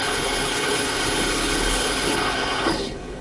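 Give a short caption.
CNC valve seat machine cutting a valve seat in a four-stroke motorcycle cylinder head, coolant flooding the cut. A few light clicks come first.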